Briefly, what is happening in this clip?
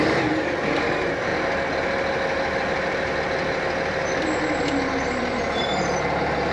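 Fire engine's diesel engine running, its pitch slowly rising and falling several times.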